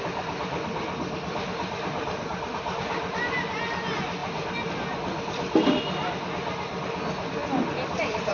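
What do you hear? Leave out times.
Hand pouring of concrete into plinth-beam formwork: a run of sharp knocks from iron pans and tools early on.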